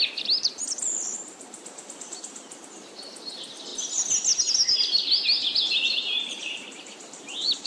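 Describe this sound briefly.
Songbirds singing in a forest at dawn.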